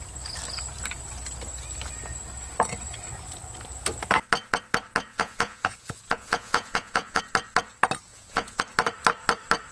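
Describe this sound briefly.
Knife chopping on a wooden cutting board.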